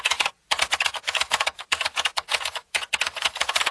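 Rapid typing keystrokes: a quick run of sharp clicks, broken by a short pause about half a second in and brief gaps later on.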